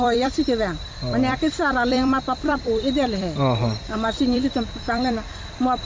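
Crickets chirring in one steady high-pitched trill, underneath a woman talking.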